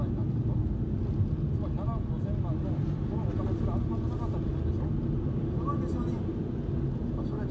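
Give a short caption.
Steady low rumble of a car's engine and tyres on a snow-packed road, heard from inside the cabin, with a man's voice from a radio talk broadcast going on underneath throughout.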